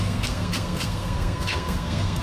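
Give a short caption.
Kitchen knife chopping spring onions on a plastic cutting board.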